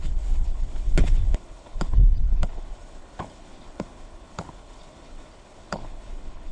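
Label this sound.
chopping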